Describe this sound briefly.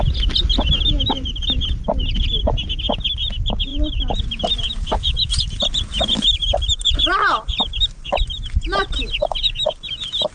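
A hen and her young chicks: the chicks peep steadily and fast while the hen gives short, repeated clucks.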